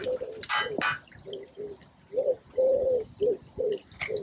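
A pigeon cooing: a phrase of repeated low-pitched coos, some short and some longer, beginning about one and a half seconds in. A brief rustling noise comes about a second in.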